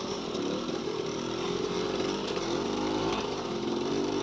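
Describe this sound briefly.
Trail motorcycle engine being ridden over a rough, rocky track, its revs rising and falling constantly as the throttle is worked, over steady wind and rattle noise.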